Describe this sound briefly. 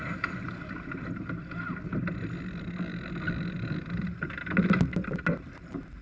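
Water rushing along the hull of a Farr 280 sailboat under sail, with wind on the microphone.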